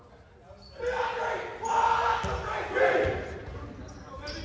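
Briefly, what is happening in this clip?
Volleyball being hit with scattered sharp slaps, mixed with players' voices calling out, all echoing in a large gymnasium.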